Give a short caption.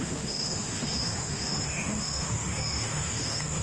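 Insects chirping faintly.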